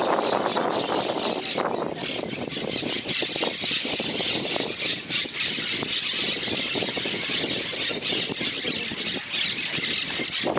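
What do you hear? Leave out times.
A colony of monk parakeets at their communal stick nests, many birds calling at once in a dense, continuous high-pitched chatter.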